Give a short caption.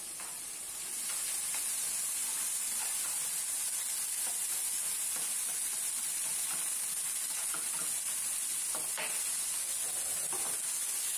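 Cooked white hominy frying in hot dendê palm oil with onion and dried shrimp, sizzling steadily while a wooden spoon stirs it with frequent light knocks and scrapes against the pan.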